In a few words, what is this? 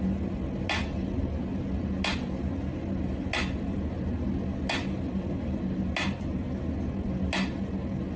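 metronome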